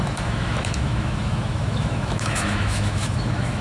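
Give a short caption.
Electric motor of a motorized transducer pole running, rotating the pole, with a steady low hum and three sharp clicks.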